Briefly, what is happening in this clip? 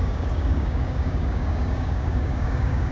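Steady low rumble of a motor vehicle, even throughout with no distinct events.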